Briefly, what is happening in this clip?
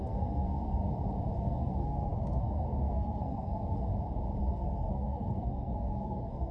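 Dodge Challenger 392 Scat Pack's 6.4-litre HEMI V8 through a mid-muffler delete with Dynomax Mini Bullet resonators.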